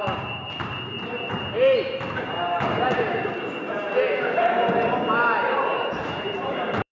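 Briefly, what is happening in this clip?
Live sound of an indoor basketball game: players calling out and the ball bouncing on the hardwood court, with sharp knocks throughout.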